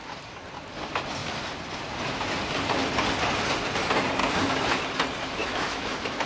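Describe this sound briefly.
Steam railway crane's engine working.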